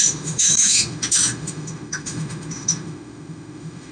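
Measuring spoon scraping and clinking as ground pumpkin spice is scooped from a small jar and tipped into a glass mixing bowl: a few quick scrapes and clinks in the first second and a half, then a few faint ticks.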